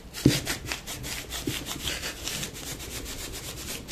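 Electric iron sliding back and forth over layered newspaper: a faint, papery rubbing in quick repeated strokes, with a light knock about half a second in. The iron is pressing out the wax from a batik sample into the newspaper.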